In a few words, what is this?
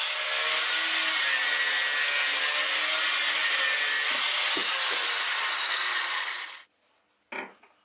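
angle grinder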